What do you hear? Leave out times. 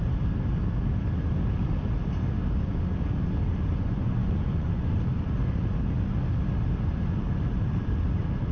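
Steady road and wind noise of a car driving at speed, heard inside its cabin, with a faint steady high whine.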